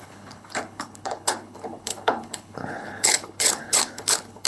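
Ratchet wrench clicking as 6 mm Allen bolts are slackened off, in two runs of quick strokes about four a second with a short pause between them.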